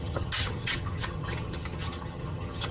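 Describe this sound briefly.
Tarot cards being shuffled by hand: soft, irregular clicks and flicks of card edges.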